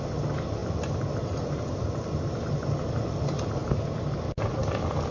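Pot of spinach broth at a rolling boil: a steady low bubbling rumble with a few faint ticks.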